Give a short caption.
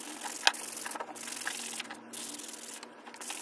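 A sanding block rubbed by hand along the edge of a small piece of wood: a run of scratchy sanding strokes with brief pauses between them and a few sharp clicks.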